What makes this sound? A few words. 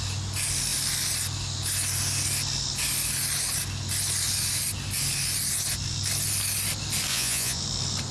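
spray can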